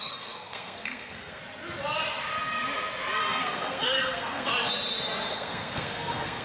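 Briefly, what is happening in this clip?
A basketball being dribbled on a hardwood gym floor, with voices and the footfalls of players and spectators echoing in the large gym.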